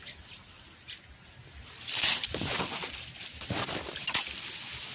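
Leaves and branches rustling as someone pushes through dense undergrowth, with a sharp snap about four seconds in.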